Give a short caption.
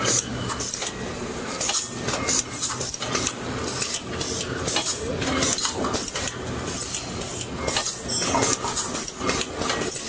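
Automatic twin-hopper weighing and filling machine running, with irregular sharp clicks and rattles from its pneumatic gates and cylinders and from product dropping into jars, over a steady low machine hum.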